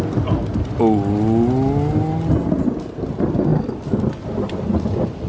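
Thunder rumbling close overhead over heavy rain. About half a second in, a drawn-out pitched sound rises and holds for under two seconds.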